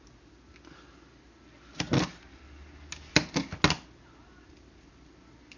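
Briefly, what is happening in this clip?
Light plastic clicks and knocks from handling a clamp meter and its test probes.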